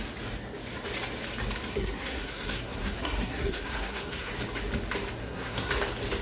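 Wire whisk beating an egg-and-milk crepe batter in a bowl: a rapid, steady clicking and scraping of the whisk against the bowl.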